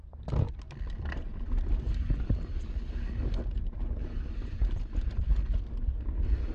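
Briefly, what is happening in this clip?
Downhill mountain bike (YT Tues) rolling fast down a dirt trail: rumbling tyre and wind noise on the action camera with scattered knocks and rattles from the bike over bumps.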